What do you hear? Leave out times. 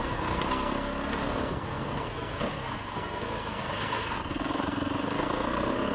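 Dirt bike engine running under way, its revs repeatedly climbing and dropping as the throttle is worked.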